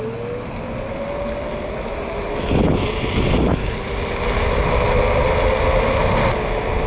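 Electric scooter motor whining as it speeds up. The pitch rises over the first few seconds and then holds steady, with bursts of wind rumble on the microphone about three seconds in.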